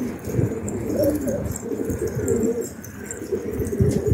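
A flock of domestic pigeons cooing, several birds overlapping in low, wavering coos, with a few soft knocks near the end.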